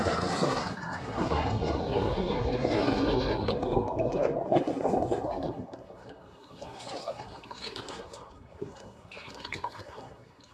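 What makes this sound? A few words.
waves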